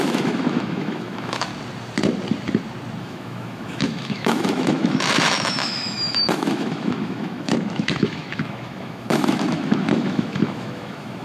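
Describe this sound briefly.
Aerial fireworks display.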